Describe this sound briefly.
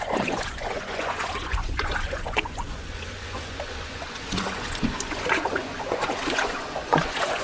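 Shallow water splashing and sloshing as a person wades beside an aluminium boat, walking it through a shallow creek, with scattered small knocks and splashes.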